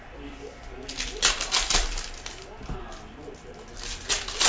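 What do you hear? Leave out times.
Panini Hoops basketball card pack wrappers crinkling and tearing open, in three short bursts.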